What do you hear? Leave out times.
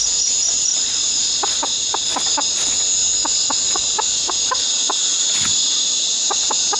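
A night chorus of crickets and other insects.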